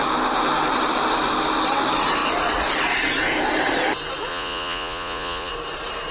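Dell XPS 17 laptop's built-in speakers playing the soundtrack of a city travel video at high volume: a steady wash of noise with faint steady tones. It drops suddenly to a quieter level about two-thirds of the way through, as the video cuts to a new scene.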